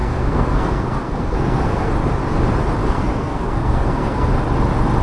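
Motorcycle riding at a steady speed on a wet road: a steady low engine hum under wind and road noise.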